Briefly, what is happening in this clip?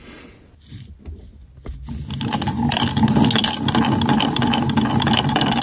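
A glass jar holding a soaking metal Yale padlock in cleaning solution is being swirled, and the lock clinks and rattles against the glass.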